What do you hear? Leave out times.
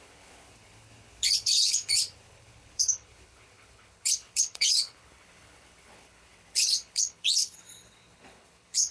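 A pair of lutino Fischer's lovebirds chirping.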